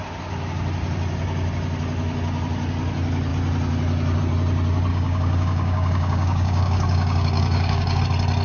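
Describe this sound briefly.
1965 Oldsmobile 442's 400 cubic-inch V8 idling steadily.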